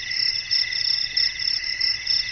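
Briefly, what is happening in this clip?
Night chorus of several insects singing together at different pitches.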